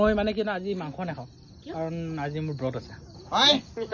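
People talking in short phrases, with crickets chirping faintly and steadily in the background. A brief, sharp voiced exclamation comes near the end.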